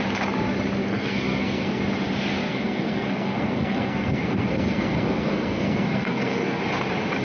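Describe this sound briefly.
Steady outdoor background noise with an even low hum running throughout, broken by a few short, sharp clicks.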